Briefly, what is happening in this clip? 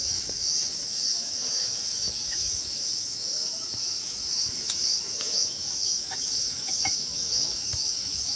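A steady, shrill chorus of insects holds a high, slightly pulsing drone throughout.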